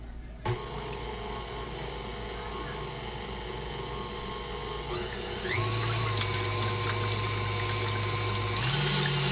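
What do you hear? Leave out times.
Stand mixer with a wire balloon whisk beating eggs in a stainless-steel bowl.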